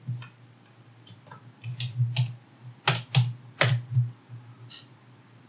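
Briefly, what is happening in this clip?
Typing on a computer keyboard: irregular short keystroke clicks in bursts with pauses between them, as numbers are keyed in.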